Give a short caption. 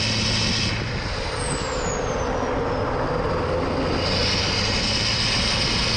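Exhaust note of an LLY Duramax 6.6-litre turbo-diesel V8 while driving, with air rushing past the pipe. The deep drone steps up and down in pitch several times as engine speed changes, and a high whine rises and falls over it.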